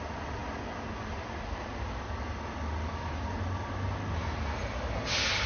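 Heavy lorry's diesel engine rumbling steadily as it drives along the street, with a short loud hiss a little after five seconds in.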